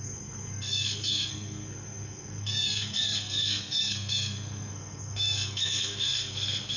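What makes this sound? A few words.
blue jay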